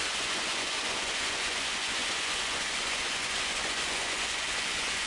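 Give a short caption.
Loud, steady helicopter noise heard at the open cabin door during a hover, a rushing roar with a faint high steady whine.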